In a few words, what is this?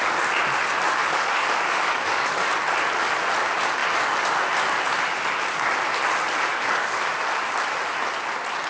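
applause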